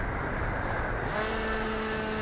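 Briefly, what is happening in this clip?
The motor and propeller of a small radio-controlled aircraft, heard from its onboard camera as a steady buzz with a rushing hiss.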